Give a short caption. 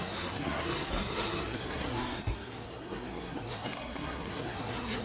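Whitewater rushing and churning at the foot of a waterfall, heard up close as a steady loud roar of water.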